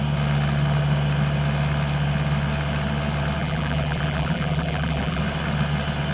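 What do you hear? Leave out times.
Single-engine light airplane's piston engine and propeller heard from inside the cabin in cruise flight: a steady, unchanging drone with a strong low hum.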